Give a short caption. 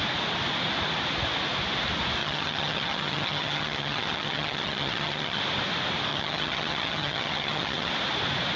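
River water rushing steadily over a low stone weir and through rapids.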